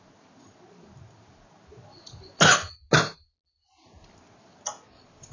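A man coughing: two coughs in quick succession about two and a half seconds in, then another near the end.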